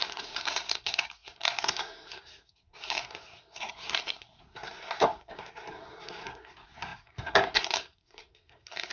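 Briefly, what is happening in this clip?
Crinkling plastic of a flameless ration heater bag being handled and squeezed in bouts with short pauses.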